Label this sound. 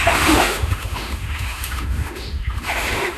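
water splashing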